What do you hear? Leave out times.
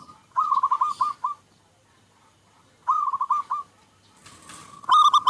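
Zebra doves (perkutut) singing their rapid staccato cooing phrases and answering one another.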